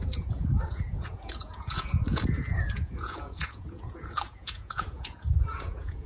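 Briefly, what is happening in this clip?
Close-up chewing and crunching of Thai mango salad with pickled salted crab, full of sharp crisp clicks as the crab shell and crisp vegetables are bitten.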